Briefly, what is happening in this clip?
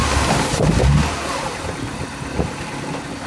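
A 2000 Dodge Neon's four-cylinder engine working hard as the car pushes heavy wet snow with a homebuilt plow blade, with a rough low rumble and many knocks and thumps.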